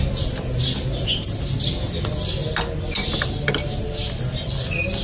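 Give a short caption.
Small birds chirping in the background, with a few sharp clicks and taps of hand tools on metal while a motorcycle's clutch is being worked on.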